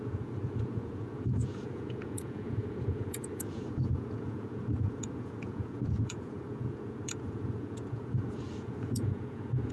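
Scattered clicks from working a computer's mouse and keyboard, about a dozen in ten seconds, some of them duller and louder, over a steady low hum.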